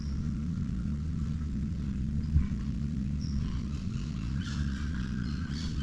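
A steady low hum runs throughout, with a bird's short high chirp twice and light clicking and rustling in the second half.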